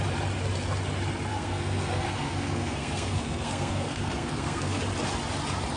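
A steady engine hum under a constant wash of noise, with no change in pitch.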